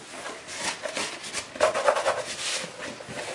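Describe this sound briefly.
A hand kneading soft potato gnocchi dough in a plastic mixing bowl: a run of irregular soft squelches and knocks.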